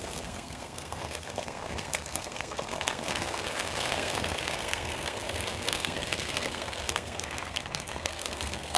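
Hot phyllo baklava rolls, straight from the oven in their metal baking tray, sizzling steadily with scattered crackles as room-temperature syrup is soaked up by the hot pastry.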